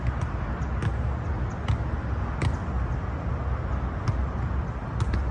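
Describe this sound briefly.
Soccer balls being kicked and touched by players, short sharp thumps at irregular intervals over a steady low rumble.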